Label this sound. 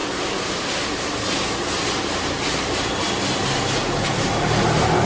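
rumble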